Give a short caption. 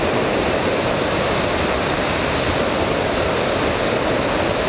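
Steady rush of wind over the onboard camera of an electric RC plane.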